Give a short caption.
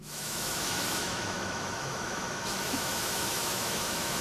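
Steady rushing air noise of the processing room's air-handling equipment, with two faint, high, steady tones running through it.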